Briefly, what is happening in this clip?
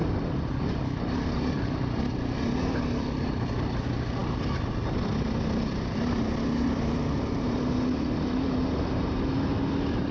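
2008 KTM 530 EXC single-cylinder four-stroke dirt bike engine running under way, its pitch wavering up and down with the throttle.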